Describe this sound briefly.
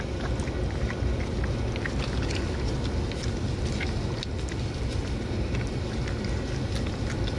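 Two cats eating wet food from a metal bowl up close: scattered small clicks of chewing and licking over a steady low rumble.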